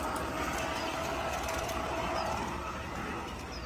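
Large-scale garden model train rolling along its track, with a faint steady motor whine that fades about two and a half seconds in and light clicking of wheels over the rails.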